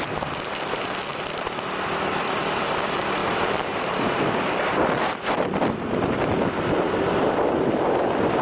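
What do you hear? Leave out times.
Wind rushing over the microphone of a moving motor scooter, with the scooter's small engine running underneath.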